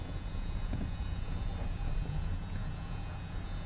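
Steady low electrical mains hum with a faint hiss, picked up on the microphone line during a pause in speech; one faint click about a second in.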